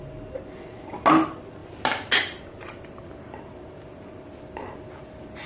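A plastic ladle knocking and scraping against a plastic tray of raw ground meat. There is a sharp knock about half a second in, two more close together a second later, then a few fainter taps and scrapes.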